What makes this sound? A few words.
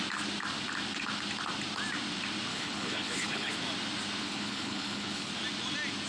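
clapping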